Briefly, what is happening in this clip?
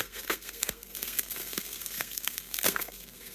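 Plastic gift wrapping crinkling and tearing as a present is unwrapped by hand, with many short sharp crackles.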